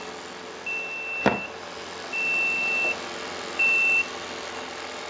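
The 12 V diaphragm coolant pump of a home-made TIG water cooler runs steadily while its flow-alarm buzzer gives four high beeps, each shorter than the last, then falls silent: the alarm that sounds until coolant flow through the torch switches it off. A single sharp click comes about one and a half seconds in.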